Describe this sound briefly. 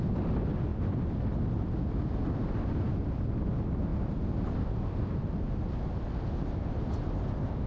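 Steady wind rumbling on the microphone mixed with road and tyre noise from a car driving along.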